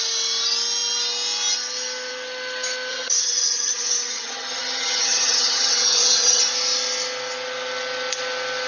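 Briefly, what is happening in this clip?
Table saw of a Hitachi combination woodworking machine running steadily while ripping a thick bark-edged slab of fresh tree trunk.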